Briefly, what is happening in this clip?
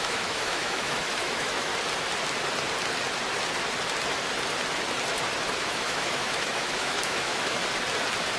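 Steady rain falling on a garden pond, an even hiss with a few single drop ticks now and then.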